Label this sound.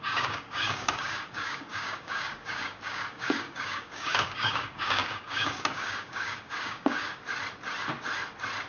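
robot motor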